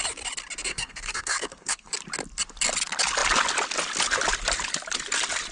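Water and slush splashing and dripping in an ice-fishing hole as a sonar transducer puck is pulled out, with irregular crackling and clicks.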